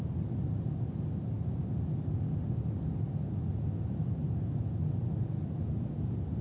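Steady cabin noise inside a Boeing 787-9 airliner: an even, low rumble of engines and airflow.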